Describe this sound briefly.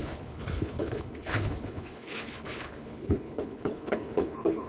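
Hands crumbling and raking through dry, crumbly dirt in a tub, making gritty crunching and rustling.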